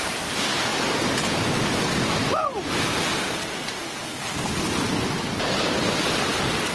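Surf washing up on the beach with wind buffeting the microphone, a steady dense rush. About two and a half seconds in comes one brief rising-and-falling cry.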